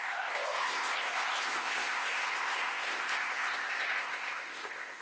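Large audience applauding, swelling at the start, holding steady, then fading out near the end.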